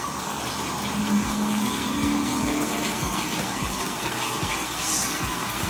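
Refrigerator door water dispenser running into a cup: a steady stream of water, with a faint low hum joining for a couple of seconds near the middle.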